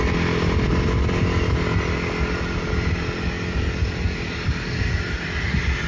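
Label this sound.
jet engine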